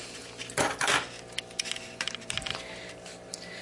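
Raspberry Pi circuit boards and add-on plate being handled: several light clicks and knocks of the boards in the hand, mostly in the first three seconds, over a steady low hum.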